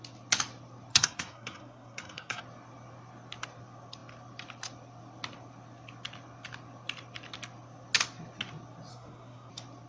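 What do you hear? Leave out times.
Typing on a computer keyboard: irregular runs of key clicks with pauses, a handful of keystrokes much louder than the rest. A steady low hum runs underneath.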